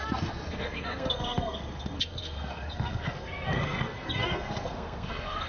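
Women footballers shouting and calling to each other on the pitch, short high calls throughout, with dull thuds of the ball being played.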